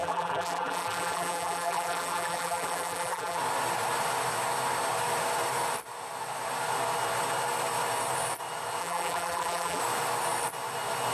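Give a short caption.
Metal lathe running, its carbide grooving tool cutting grooves into a spinning aluminium cylinder.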